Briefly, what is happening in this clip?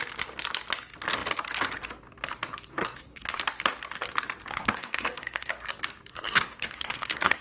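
Plastic toy packaging being handled and pulled apart by hand: dense rapid crinkling and clicking.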